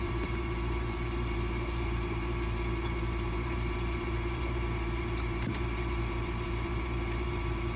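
Steady machine hum with a few held tones over a low drone, from an indoor appliance such as a fan or air conditioner; one sharp click about halfway through.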